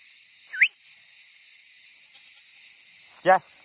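Cicadas buzzing steadily in a high, even drone, with one short rising chirp a little under a second in.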